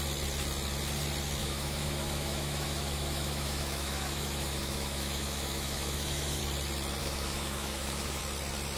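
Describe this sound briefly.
Mahindra Arjun 605 tractor's four-cylinder diesel engine running steadily under load as it pulls a heavily loaded sugarcane trolley at low speed.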